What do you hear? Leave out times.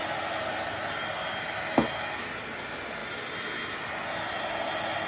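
Craft heat gun blowing steadily, drying paper soaked with water-based dye.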